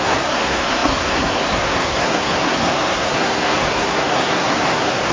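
A small stream rushing down a rocky cascade: a steady, even rush of water.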